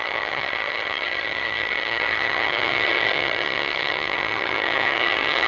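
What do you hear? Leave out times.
Four Pratt & Whitney TF33 turbofans of an E-3A Sentry AWACS running at taxi power: a steady jet rumble with a high whine, growing a little louder as the aircraft taxis and turns toward the listener.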